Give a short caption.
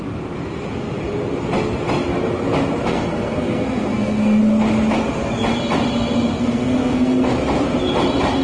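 JR 117 series electric train accelerating away along the platform.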